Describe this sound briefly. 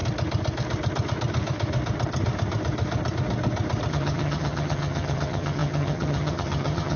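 Small fishing boat's engine running steadily with a fast, even putter.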